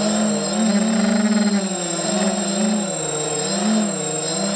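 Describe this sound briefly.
ZMR 250 racing quadcopter's four brushless motors and propellers buzzing, heard from its onboard camera. The pitch rises and falls with the throttle.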